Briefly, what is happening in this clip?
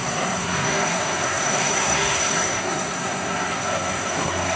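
Kubota DC70 combine harvester's diesel engine running steadily as the machine crawls through a flooded rice paddy.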